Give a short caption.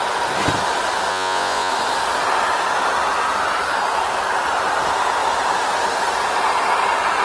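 Filter Queen Majestic vacuum running steadily as its dusting-brush attachment sucks dust off a wooden surface.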